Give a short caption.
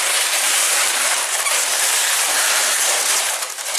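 Inflated latex modelling balloons squeaking and rubbing against each other as they are twisted and wrapped into an ear twist.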